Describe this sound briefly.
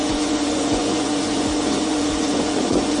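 A steady, even-pitched mechanical hum.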